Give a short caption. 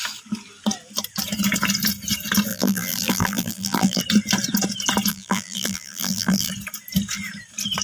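Live catfish and small silvery fish writhing in a plastic bucket with a little water. They make a dense, irregular run of wet slaps, splashes and clicks against the plastic.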